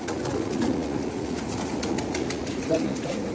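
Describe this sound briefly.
Many domestic pigeons cooing together in a loft, a steady low chorus of overlapping coos.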